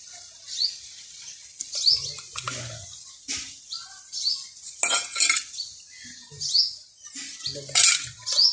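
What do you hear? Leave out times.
Metal pot fish trap clinking and knocking as it is handled and set, with sharp metallic knocks now and then.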